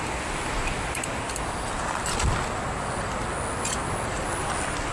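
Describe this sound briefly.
Steady background road-traffic noise, with a few faint ticks.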